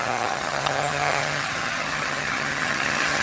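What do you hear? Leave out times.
A sedan driving up the street and pulling in, its engine running under the noise of tyres on the road.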